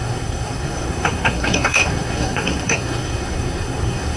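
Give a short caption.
Scattered small clicks and ticks from guinea pigs moving about their cage.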